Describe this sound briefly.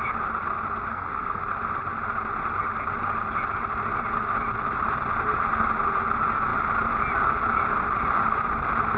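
Steady road and wind noise of a vehicle driving along a paved highway, with a faint steady low hum underneath, slowly getting louder.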